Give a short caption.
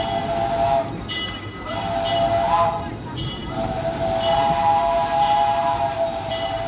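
Steam locomotive's chime whistle on the Disneyland Railroad blowing three blasts.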